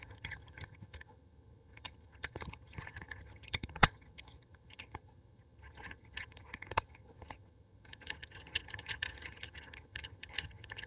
Sound effects > Animals
Cat eating dry-food (croquettes)
Subject : A elderly female Cat called "minette" eating dry catfood. Date YMD : 2025 04 22 Location : Gergueil France Hardware : Tascam FR-AV2 Rode NT5 handheld. Weather : Processing : Trimmed and Normalized in Audacity. a HPF might have been applied.
Cat, croquettes, dryfood, eating, elderly, female, food, FR-AV2, NT5, Rode, Tasam